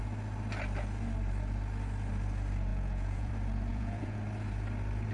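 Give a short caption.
Hitachi crawler excavator's diesel engine running steadily, with the hydraulic boom working the bucket down at the ground.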